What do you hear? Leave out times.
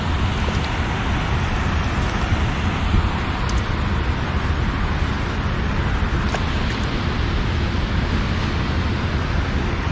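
Wind buffeting the microphone in a steady low rumble over lapping water, broken by bursts of splashing at the surface from a hooked striped bass being played.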